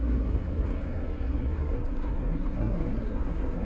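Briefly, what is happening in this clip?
Chevrolet Caprice 9C1's 5.7-litre LT1 V8 at track pace, heard from inside the stripped cabin. The engine note repeatedly climbs under acceleration and drops away under braking into the corners.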